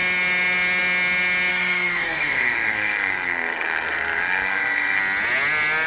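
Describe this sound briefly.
OS 46 LA two-stroke glow engine running at full throttle on a test stand, swinging an 11x6 propeller at about 10,900 rpm: a steady high-pitched buzz.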